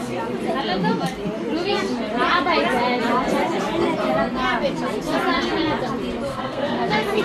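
Many people talking at once: overlapping chatter of a seated group of mostly women's voices, with no single speaker standing out.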